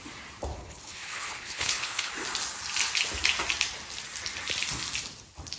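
Water spraying from a hose nozzle onto a horse's coat and the wet stall floor, wetting the skin before a medicated wash. The spray grows stronger about a second in and eases off near the end, with a couple of dull knocks.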